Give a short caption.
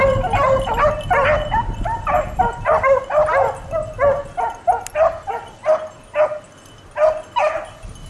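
A pack of beagles baying as they run a rabbit's scent trail.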